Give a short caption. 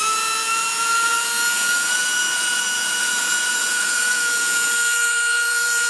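Schubeler DS-30 70 mm three-bladed carbon-fibre electric ducted fan, driven by a Mega 1615 motor, running up to full throttle on a 3S pack with a loud, high whine.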